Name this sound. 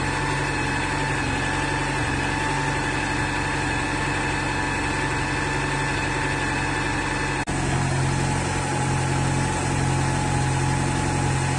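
car engine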